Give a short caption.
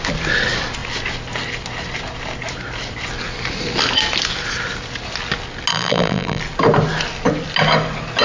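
Ratchet wrench clicking in short runs as it tightens a hydraulic filter housing, with metal clinks.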